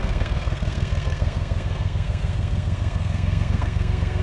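UTB 445 tractor's diesel engine running at raised revs under throttle, a loud steady low chugging as the tractor is set off.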